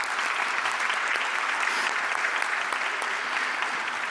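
Audience applauding: many hands clapping together in a steady, dense patter, easing off slightly near the end.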